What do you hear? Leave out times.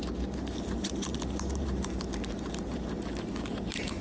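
Guinea pig chewing a lettuce leaf close to the microphone: rapid, continuous crunching and nibbling clicks.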